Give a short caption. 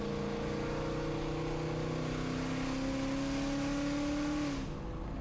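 Ford Mustang GT's Coyote 5.0 V8 on a burble tune, straight-piped through long-tube headers, an X-pipe and a muffler delete, heard from inside the cabin on the move.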